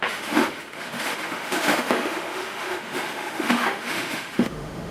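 Rustling and crinkling of paper and cardboard packaging being handled, with a few sharper knocks among the rustle. It stops abruptly near the end, leaving a steady low hum.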